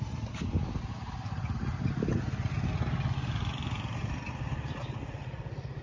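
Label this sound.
motorcycle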